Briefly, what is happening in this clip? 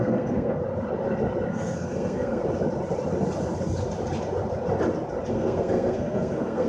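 Metra commuter train running along the rails, heard from inside the car's vestibule: a steady rumble of wheels on track with a humming band and a few sharp clicks from rail joints.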